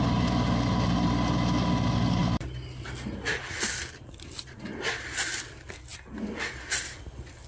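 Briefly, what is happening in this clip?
A compact tractor's engine runs steadily while it pulls a rotary tiller through the soil.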